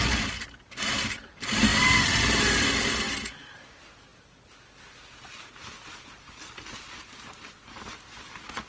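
Juki sewing machine stitching a shirt's sleeve seam in three runs, the last and longest about a second and a half, the motor speeding up at its start. It then stops, and the cloth is rustled and handled quietly.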